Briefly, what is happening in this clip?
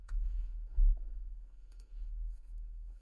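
A few separate computer keyboard and mouse clicks.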